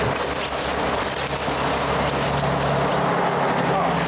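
Steady outdoor street noise with traffic running.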